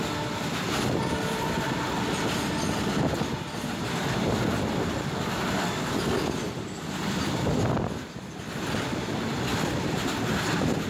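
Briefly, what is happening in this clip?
A freight train of open box wagons running past close alongside a moving passenger train, its wheels clattering in a fast steady rhythm.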